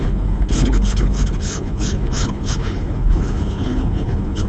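Fine-tipped felt marker rubbing on card in a quick series of short colouring strokes.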